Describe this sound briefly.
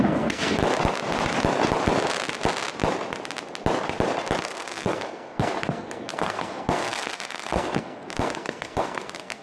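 Aerial fireworks firing and bursting in rapid succession.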